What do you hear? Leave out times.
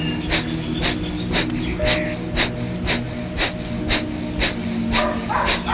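Kapalbhati breathing through one nostril.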